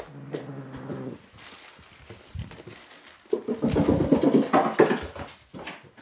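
A gray tabby kitten's paws thudding on bare wooden stairs as it runs down them with a toy mouse in its mouth, loudest about three and a half to four and a half seconds in. About half a second in there is a short low steady call from the kitten.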